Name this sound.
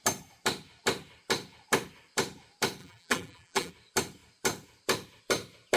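hammer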